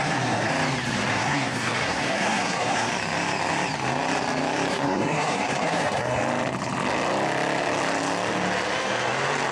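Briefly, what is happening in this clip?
Supercharged burnout car revving hard while its spinning rear tyres scrub and smoke.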